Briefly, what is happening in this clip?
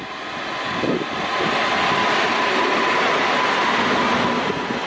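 An Indian Railways WAG-9 electric locomotive approaches and passes at speed.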